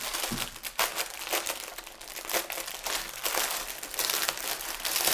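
Clear plastic wrapping crinkling continuously as hands handle and unwrap a bundle of small plastic bags of diamond-painting drills.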